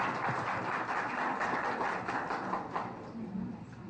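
Audience applauding, many scattered hand claps that die away about three seconds in.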